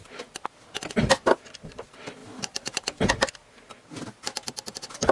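Ratchet wrench clicking in quick runs while an alternator mounting bolt is tightened, securing the alternator after the drive belt has been tensioned. There are a few duller knocks of the tool among the clicks.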